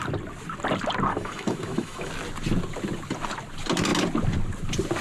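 Water splashing and lapping around a small sailing canoe as it is rowed under sail, with wind on the microphone. There is a louder burst of noise about three and a half seconds in.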